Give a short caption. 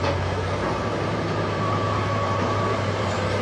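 Diesel engine of an earthmoving machine running steadily under working load, its low hum shifting a little as the load changes. A few short clanks and a faint high squeal come through over it.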